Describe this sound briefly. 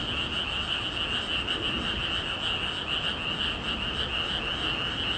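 A dense chorus of many frogs calling nonstop, a steady shrill trilling with no gaps, over a low rumble of strong wind gusting on the microphone.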